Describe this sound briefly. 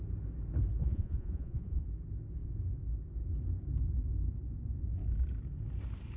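Steady low engine and road rumble inside a moving car's cabin.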